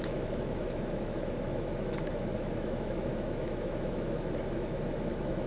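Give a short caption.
Steady cabin noise of a parked car with its engine idling, heard from inside the car.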